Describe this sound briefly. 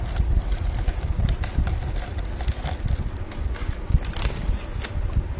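Rolled oats poured from a packet into a plastic jar.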